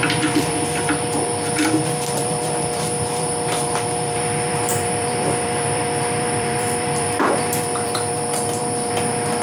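Scattered light clicks and taps of hand tools and wires being handled in a truck's engine bay, with one sharper snap about three-quarters of the way through, over a steady electrical hum.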